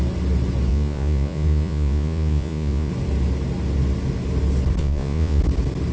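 Tour coach driving, heard from inside the passenger cabin: a steady low rumble of engine and road noise.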